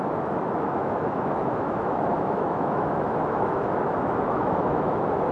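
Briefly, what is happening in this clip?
A steady, even rushing noise, dull rather than hissy, with no separate events or changes.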